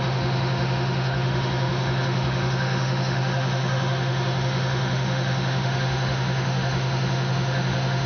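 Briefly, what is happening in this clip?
Vickers Vanguard's Rolls-Royce Tyne turboprop engines running steadily at ground idle: a loud, even drone with a ladder of steady tones.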